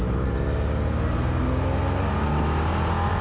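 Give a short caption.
Engine of a moving road vehicle under way, over steady road and wind noise.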